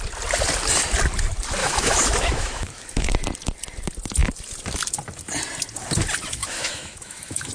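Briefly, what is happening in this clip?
Canoe being pushed and poled through a shallow, weedy bog: the hull rustling and scraping through dense plants and mud.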